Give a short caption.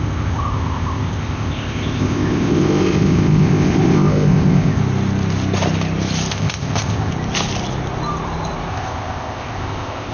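Outdoor ground ambience.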